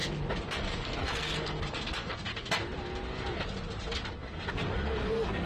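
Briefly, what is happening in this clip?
Mitsubishi Lancer Evolution IX rally car's turbocharged four-cylinder engine heard from inside the cabin, with gravel rushing under the car.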